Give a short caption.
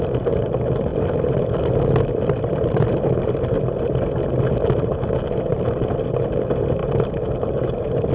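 Bicycle rolling over a gravel path and a wooden boardwalk, heard through a bike-mounted camera: a steady rolling rumble with scattered sharp knocks as the bike jolts over bumps.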